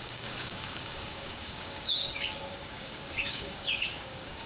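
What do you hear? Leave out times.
Wood campfire crackling faintly.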